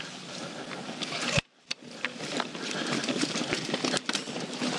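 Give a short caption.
YT Jeffsy mountain bike ridden down a rough forest trail: tyres rolling over dirt, leaves and rock, with a steady rush of noise and frequent small rattles and knocks from the bike over the bumps.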